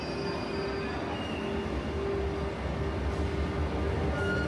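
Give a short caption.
Renfe 450 series double-decker electric commuter train standing at the platform, its equipment humming with several steady tones.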